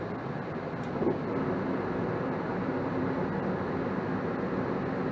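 Goodman 80% single-stage gas furnace running with its burners lit, a steady mechanical hum. There is a brief light knock about a second in.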